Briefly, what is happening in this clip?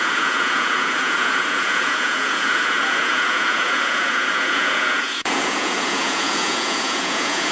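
Rescue helicopter running on the ground with its turbine engines and main rotor turning: a steady rushing noise with a high turbine whine. The sound shifts abruptly a few times where the footage is cut.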